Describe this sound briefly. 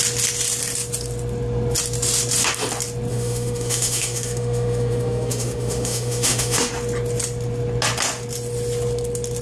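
Chef's knife cutting a red onion on a silicone cutting mat: a scattering of irregular taps and cuts, over a steady low hum.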